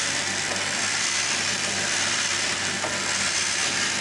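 Battery motor and plastic gearbox of a Transformers Encore Omega Supreme toy driving its walking mechanism: a steady whirring, grinding gear noise that swells and eases about once a second.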